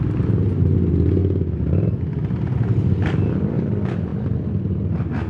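Several racing ATV engines running together at close range, with a few short clicks over the engine noise.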